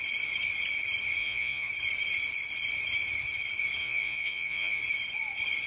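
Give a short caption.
Night insect chorus.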